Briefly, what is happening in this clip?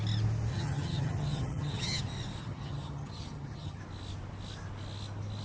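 Nanday parakeets (black-hooded parakeets) chattering in harsh squawks.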